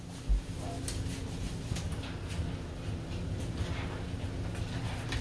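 A back door being opened to trip an armed alarm system's door sensor: a short thud about half a second in, over a steady low hum.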